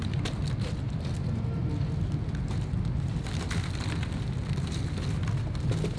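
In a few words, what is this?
ambience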